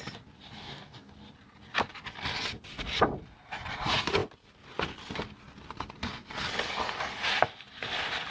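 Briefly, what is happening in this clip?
Tracing and scratching on the paper of an old calendar page: faint, irregular scraping strokes.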